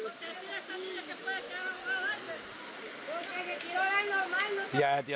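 Several people's voices chattering over one another, with one louder, held voice near the end.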